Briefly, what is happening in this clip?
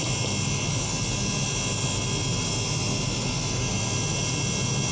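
Small DC-motor circulation pump running steadily, a continuous mechanical drone with low hum and several high-pitched whining tones.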